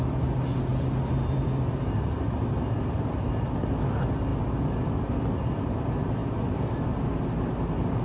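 Amtrak San Joaquin passenger train of Siemens Venture cars standing at the platform, giving off a steady low hum and rumble from its engine and onboard equipment. A low steady tone in the hum weakens after about three seconds.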